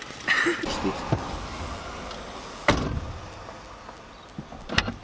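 A car door slams shut about three seconds in, heard from inside the car's cabin, followed by a second sharp knock about two seconds later.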